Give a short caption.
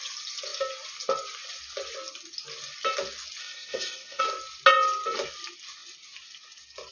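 Sliced onions sizzling in hot oil in a metal pot, being lightly browned, while a wooden spoon stirs them with repeated knocks and scrapes against the pot's sides.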